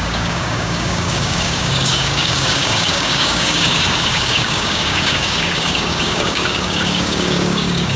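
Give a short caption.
Street traffic close by: motorcycle and car engines running as they pass.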